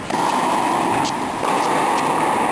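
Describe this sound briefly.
Tennis balls struck by racket, sharp pops with echo, over a steady rushing noise that breaks off and restarts abruptly several times.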